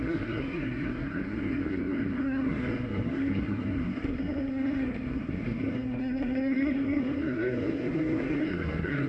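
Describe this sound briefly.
Suzuki GSX-R600 K6 inline-four engine running hard at high revs, heard on board, its pitch rising and falling slowly as the throttle opens and closes through the corners. A steady rush of wind noise runs under it.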